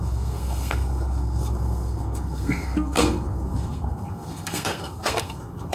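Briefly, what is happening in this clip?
Scattered metallic clicks and clacks of a Ruger American .308 bolt-action rifle being loaded: cartridges handled at the action and a polymer magazine seated in the rifle. No shot is fired.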